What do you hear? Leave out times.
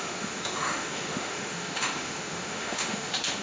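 Hanging baby crib toys clicking and rattling as a baby bats at them: a handful of sharp, irregular clicks over a steady faint hiss.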